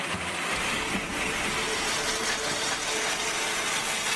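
Steady rushing noise aboard a racing sailboat under way, wind on the microphone and water along the hull, with a faint steady hum from about a second in.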